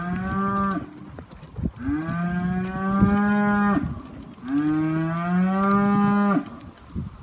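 Black Angus heifers mooing: three long, steady moos, slightly rising in pitch, the first already under way and ending about half a second in, the other two about two seconds each. A sharp knock near the end.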